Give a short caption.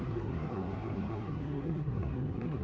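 2016 BMW S1000RR's inline-four engine running at high revs on track, heard over heavy wind rush.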